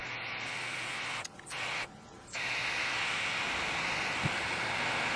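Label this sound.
lock parts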